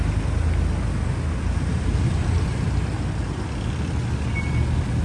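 Steady low rumble and road noise of a car driving.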